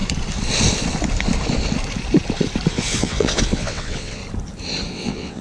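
Baitcasting reel being cranked quickly as a hooked bass is reeled in, with a run of rapid ticks from the reel about halfway through.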